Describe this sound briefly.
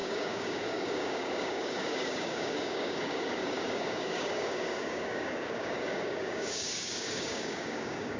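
Subway train pulling out and running past on the near track, a loud steady rumble and rattle of wheels and motors.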